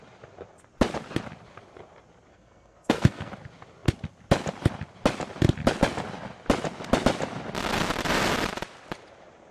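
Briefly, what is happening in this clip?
Aerial firework shells fired from a mortar rack.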